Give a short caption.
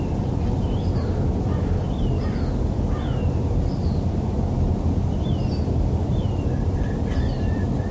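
A cat purring close up.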